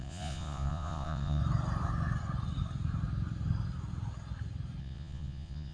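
Low rumble of a passing motor vehicle, swelling about one and a half seconds in and then slowly fading.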